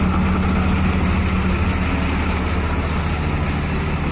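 Loaded truck's diesel engine idling steadily, a low even hum that fades slightly.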